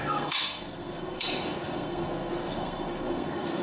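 Two sharp clicks from a small seasoning jar being opened by hand, about a second apart, the first louder with a brief ring. A steady low hum runs underneath.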